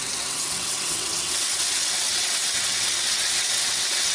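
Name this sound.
frying food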